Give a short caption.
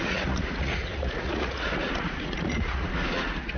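Wind buffeting the camera microphone in a low, uneven rumble, with scattered clicks and crunches from the bicycle moving over a rough, sandy dirt road.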